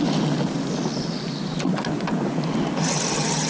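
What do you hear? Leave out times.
Spinning reel being cranked steadily, its gears giving a high whirring as the lure is retrieved.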